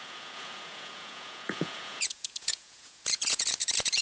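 Computer keyboard keys clicking over a faint steady hiss: a few separate taps in the middle, then a fast run of keystrokes near the end.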